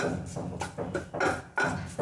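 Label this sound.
spatula and pan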